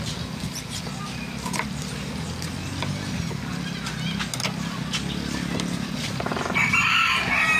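Kitchen knife slicing through steamed squid, its blade tapping the wooden chopping board a few times in sharp, separate clicks, over a steady low background rumble. A brief pitched sound comes in near the end.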